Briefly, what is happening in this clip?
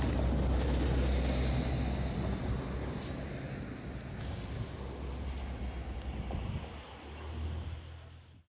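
The eight-cylinder diesel engine of a PKP SM42 shunting locomotive running during shunting moves.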